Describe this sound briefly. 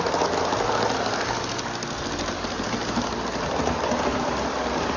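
Aster live-steam model of the BR 96 Mallet compound locomotive running with a train of freight wagons.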